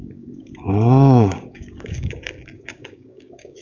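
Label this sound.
fish handling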